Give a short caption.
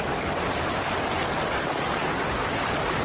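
Shallow creek water rushing steadily over rocks, with a few faint knocks scattered through it.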